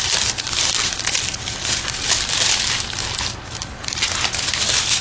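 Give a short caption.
Small plastic bags of diamond-painting drills crinkling and crackling as they are handled and pressed back into their container.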